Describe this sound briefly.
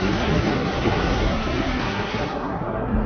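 Whitewater rapids rushing around a kayak, with wind buffeting the microphone.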